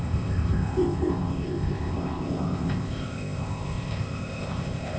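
Steady low rumble of an airliner cabin while passengers wait to deplane, with a few faint clicks.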